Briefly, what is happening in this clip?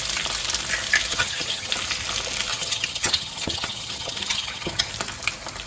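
Egg frying in hot oil in a pan: a loud, steady sizzle that starts suddenly, full of small crackles and spits.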